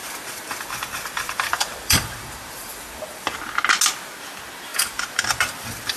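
Plastic and metal parts of a diecast model car being handled and pressed together by hand: scattered light clicks and taps, a sharper knock about two seconds in, and a quick cluster of clicks around four seconds.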